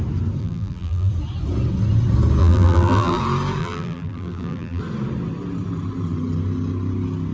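Monster truck's supercharged V8 engine running and revving, swelling to its loudest about two to three seconds in, then settling back to a steady run.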